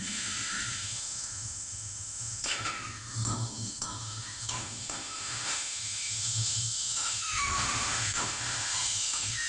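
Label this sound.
frying food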